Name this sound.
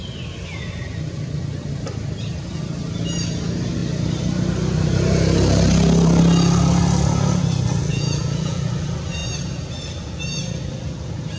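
vehicle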